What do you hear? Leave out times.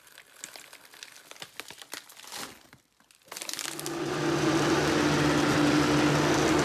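A plastic bag of frozen wild blueberries crinkles and rustles as the berries are shaken out into a blender jar.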